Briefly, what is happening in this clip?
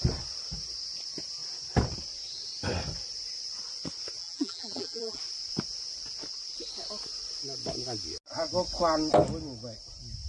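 Steady high trill of insects throughout.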